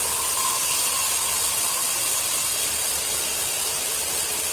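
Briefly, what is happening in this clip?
Horizontal band sawmill cutting lengthwise through a large timber log: the running blade in the wood gives a steady, high hiss.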